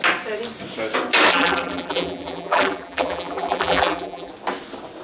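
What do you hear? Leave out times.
Table football play: the ball knocked about by the plastic figures and the rods slid and banged in their bearings, giving irregular sharp clacks and thuds.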